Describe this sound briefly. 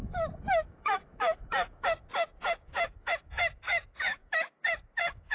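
Turkey yelping.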